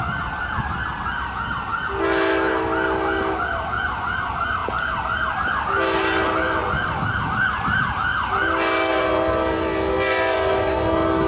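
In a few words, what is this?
train horn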